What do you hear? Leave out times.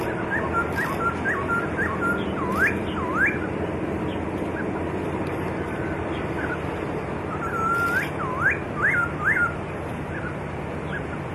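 Black-throated laughingthrush singing: short phrases of clear whistles.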